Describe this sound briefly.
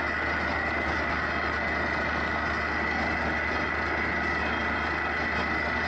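A crop threshing machine running steadily, its drum and engine giving a constant loud drone with a steady high whine.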